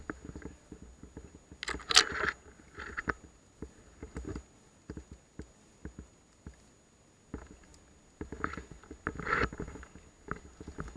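Irregular crunching and scraping of someone moving on foot through undergrowth, with a sharp snap about one and a half seconds in and a busier run of crunches near the end.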